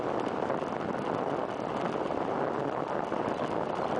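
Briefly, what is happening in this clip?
Steady rush of wind over a camera microphone mounted on a bicycle's stem during a fast road descent.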